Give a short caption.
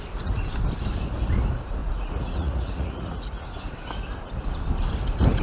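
Small finches, Eurasian siskins among them, calling with scattered short, high chirps. Dull low bumps come underneath.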